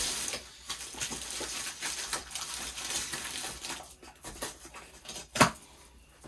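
Soft rustling and small taps of packaging being handled, with one sharp click a little before the end.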